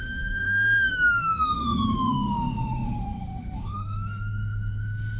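Ambulance siren wailing, heard from inside a car: the tone slides slowly down for about three seconds, then jumps back up just before four seconds in and climbs high again. Low road rumble sits underneath.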